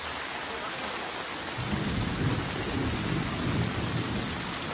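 Heavy monsoon rain falling steadily, with runoff pouring from roof edges onto the street. About one and a half seconds in, a low rumble of thunder sets in and keeps going.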